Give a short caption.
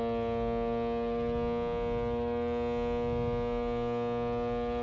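Car exhaust note at steady high revs, picked up right beside the tailpipe, holding one unchanging pitch, with wind and road rumble underneath.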